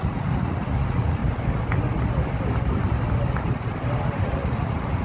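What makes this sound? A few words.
applause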